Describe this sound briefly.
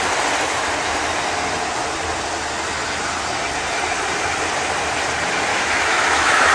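00 gauge model trains running on the track, a steady rushing whir of motors and wheels on the rails.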